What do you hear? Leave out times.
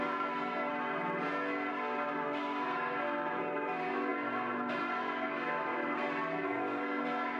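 Church bells ringing together in a steady, continuous peal, their strokes overlapping so the tones never die away.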